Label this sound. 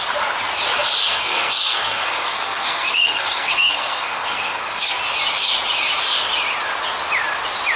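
bird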